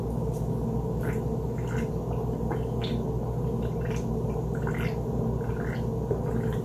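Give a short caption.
A person drinking from a can.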